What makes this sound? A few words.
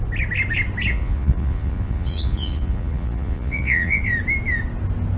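songbird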